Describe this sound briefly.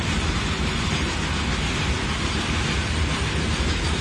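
Goods train of hopper wagons rolling past at close range: a steady rumble and rattle of wagon wheels on the rails.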